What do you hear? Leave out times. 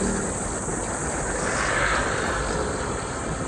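Motorcycle on the move: steady wind and road rush with the bike's engine running underneath.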